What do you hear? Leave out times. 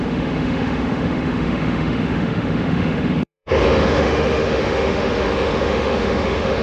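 A helicopter passes overhead, its rotor and engine sound slowly shifting in pitch, over the steady drone of a sailboat's inboard engine motoring under way.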